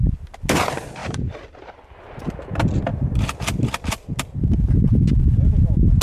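Two rifle shots from a semi-automatic SKS carbine in 7.62×39, one about half a second in and one near the end, each with a short echo trailing after it. Several fainter sharp cracks come in between.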